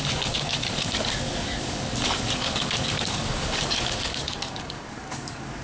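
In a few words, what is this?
clatter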